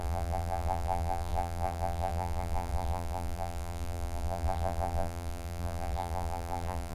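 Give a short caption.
Domestic hen cackling: several runs of quick clucks, some capped by a louder rising squawk.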